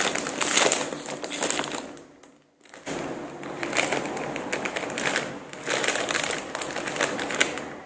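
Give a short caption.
Plastic packaging and cardboard box flaps crinkling and rustling as a parcel is unpacked by hand, in irregular bursts with short pauses.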